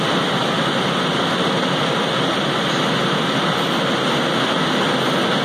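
Miyano LM-21 four-spindle CNC turning center running its cycle, heard through the closed enclosure: a steady, even wash of machine noise and coolant spray with no breaks.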